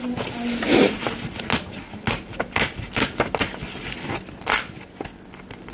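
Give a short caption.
Paper cut-out pieces being poked out of a craft activity sheet by hand: irregular sharp paper pops, tearing and rustling.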